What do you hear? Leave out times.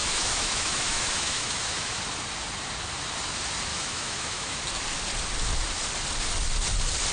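Wind blowing through a field of dry, dead corn stalks, the papery leaves rustling in a steady hiss. The hiss swells and eases in several gusts.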